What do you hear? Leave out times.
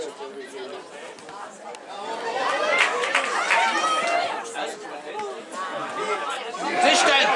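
Several voices calling and shouting over one another, from players and onlookers at a football match.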